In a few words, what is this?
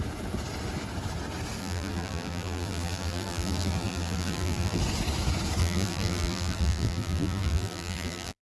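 steam wagon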